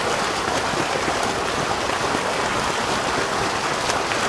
Parc Muncipal, Esch-sur-Alzette, Luxemburg - waterfall fountain
artificial waterfall fountain closeup
(Sony PCM D50)
Canton Esch-sur-Alzette, Lëtzebuerg, 10 May 2022, ~09:00